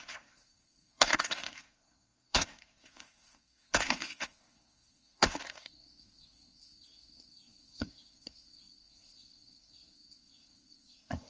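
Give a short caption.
Sharp chopping strikes on wood.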